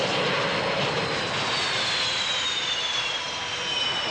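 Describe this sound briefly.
Sukhoi Su-27 Flanker's twin afterburning turbofan engines running loud as the jet rolls along the runway on afterburner.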